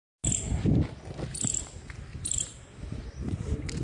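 Insect chirping in short high bursts, about one a second, with low thumps underneath, the loudest about a second in.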